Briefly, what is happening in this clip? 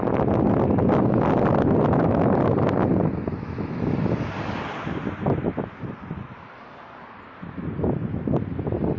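Road traffic: cars passing one after another, their tyre and engine noise swelling and fading, with wind buffeting the microphone.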